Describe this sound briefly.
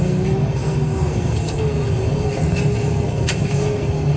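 Wheel loader's diesel engine running steadily.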